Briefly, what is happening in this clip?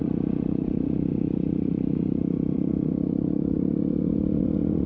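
Yamaha WR250R's single-cylinder four-stroke engine running steadily under way.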